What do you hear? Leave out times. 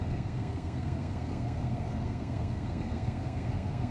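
Wheeled paddy combine harvester running steadily while cutting rice: a continuous low engine hum with a constant higher whine over it.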